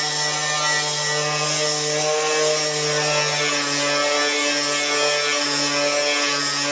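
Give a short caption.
Corded electric sander running steadily against the steel body panels of a car shell, stripping the paint, with a constant motor whine.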